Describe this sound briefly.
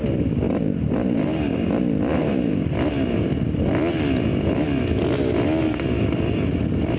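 A row of motocross bikes idling and blipping their throttles at the starting gate, several engines overlapping with pitches wavering up and down.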